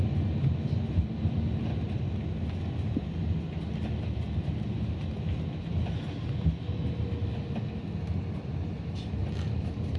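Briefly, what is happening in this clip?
Cabin noise of an Airbus A321neo rolling along the runway after touchdown: a loud, steady low rumble of the engines and the wheels on the runway that slowly eases as the aircraft slows.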